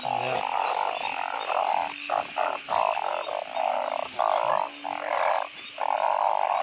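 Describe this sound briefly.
Dense chorus of frogs calling after heavy rain, among them narrow-mouthed frogs (ueng), a continuous din broken by brief gaps, with short low notes.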